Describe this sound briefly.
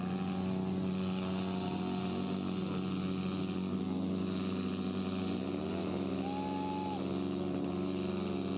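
Motorcycle engine held at high, steady revs while the bike spins burnout circles on the asphalt.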